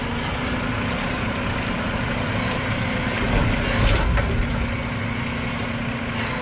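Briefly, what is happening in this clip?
Mack MRU garbage truck's diesel engine running under load as its Heil front-loader arms work a dumpster.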